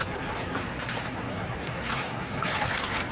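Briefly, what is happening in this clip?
Hands splashing and sloshing in shallow muddy floodwater while catching fish by hand, irregular splashes over a steady background rush.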